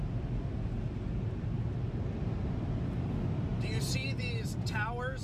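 Car wash dryer blower fans running, a steady, loud, deep rush heard from inside the car's cabin.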